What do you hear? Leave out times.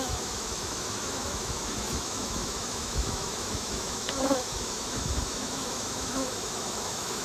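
Steady buzzing of a large, crowded honeybee colony around an opened hive, with a few light knocks and clicks as the wooden hive boxes and frames are handled.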